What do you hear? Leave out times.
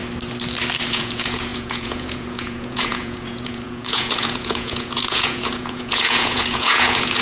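Trading card pack wrapper crinkling and tearing as it is torn open by hand.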